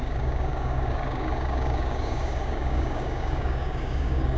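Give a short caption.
Helicopter rotors and turbine engines running steadily, a high turbine whine over a low rotor throb.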